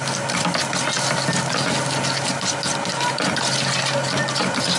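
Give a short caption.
Beaten eggs and dried beef sizzling in a frying pan, with a spatula repeatedly scraping and knocking against the pan as the scramble is stirred.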